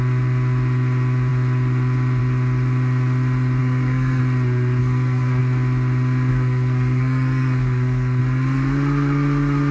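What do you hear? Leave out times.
Model airplane's motor and propeller running at a steady pitch, heard close up from a camera mounted on the plane.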